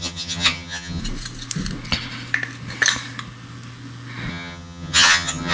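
Small clicks and light scrapes of a 2-cell Mag-Lite flashlight being handled, with a cluster of sharper clicks near the end as its head is threaded back onto the barrel.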